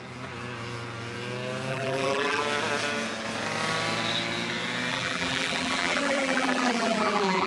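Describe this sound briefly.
Several Parilla Leopard 125cc two-stroke kart engines running at high revs as karts race past.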